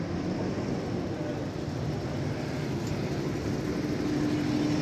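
Double-decker bus engine running as the bus drives slowly past close by, a steady low engine hum that grows a little louder toward the end.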